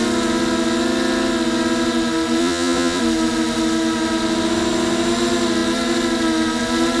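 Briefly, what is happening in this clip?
Racing quadcopter's electric motors and propellers whining, recorded by its onboard camera; the pitch wavers up and down with the throttle.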